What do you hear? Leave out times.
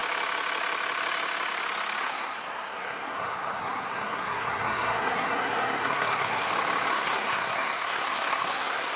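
Diesel engine of a 2002 Sterling LT8500 garbage truck idling steadily, heard close up in the open engine compartment.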